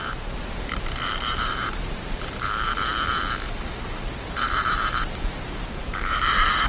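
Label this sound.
fishing reel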